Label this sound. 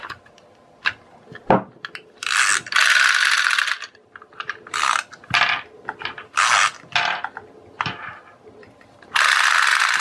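toy mechanism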